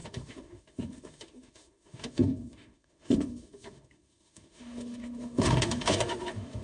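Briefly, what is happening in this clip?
A screwdriver knocking and scraping against a screw head and a sheet-metal igniter bracket as a furnace's hot surface igniter mounting screw is driven in: four separate knocks.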